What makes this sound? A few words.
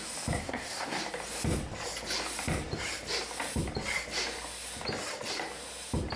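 bicycle pump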